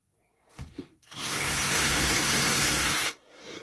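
Handheld power drill boring a hole into the wooden clock face, running steadily for about two seconds before stopping abruptly. A couple of short knocks come just before it starts.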